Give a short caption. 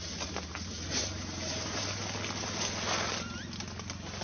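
Leaves and thin branches rustling and snapping in bursts as a monkey climbs and leaps through the foliage.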